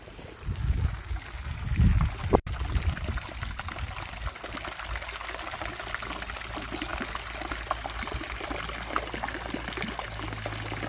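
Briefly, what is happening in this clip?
Garden fountain splashing steadily into an ornamental pond.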